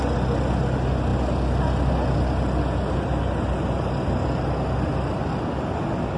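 Steady low engine rumble with a hiss over it, starting just after a brief cut-out at the very start.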